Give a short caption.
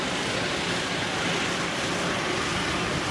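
Orange self-propelled railway track maintenance machine running along the track, its diesel engine drone and rushing wheel and rail noise growing louder as it approaches and passes.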